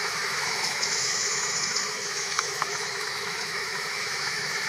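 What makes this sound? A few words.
insects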